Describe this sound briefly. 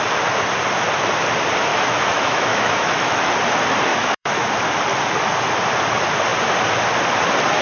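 Rushing water of a rocky stream and waterfall cascading over boulders, a steady hiss that grows louder as the waterfall is approached.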